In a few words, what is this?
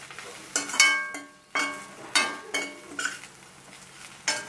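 spatula stirring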